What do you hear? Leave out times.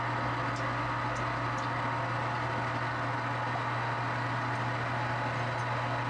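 Metal lathe running steadily, its motor and gearing giving a constant hum and whine, while a 35/64-inch drill is pushed through a hole in a steel part.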